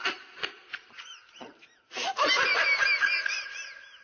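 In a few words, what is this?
test tone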